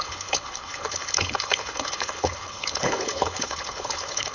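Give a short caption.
Underwater water sound.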